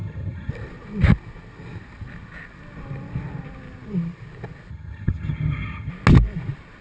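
Rope swing in motion, heard from a helmet-mounted camera: low rumbling wind and rubbing noise, with two sharp knocks, one about one and a half seconds in and a louder one near the end.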